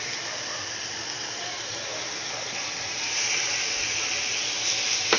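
Thin slices of raw chicken and pork sizzling on the hot griddle of a Korean BBQ hot pot grill, a steady hiss that grows louder about two-thirds of the way through. A single sharp click near the end.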